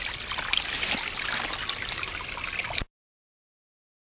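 Creek water trickling and running steadily, cut off suddenly about three seconds in.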